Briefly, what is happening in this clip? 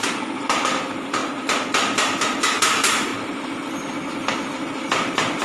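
Kitchen knife chopping a fresh apple on a plastic cutting board.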